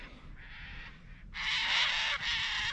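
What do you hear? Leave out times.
Sulphur-crested cockatoos screeching.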